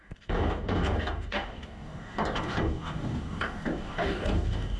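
A run of about six irregular knocks and bangs, the loudest near the end, over a low rumble.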